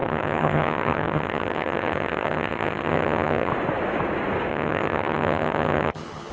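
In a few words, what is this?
ocean waves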